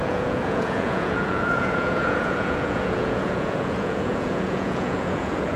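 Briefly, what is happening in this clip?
Steady din of a busy railway-station area: a dense wash of traffic and crowd noise with faint thin held tones running through it.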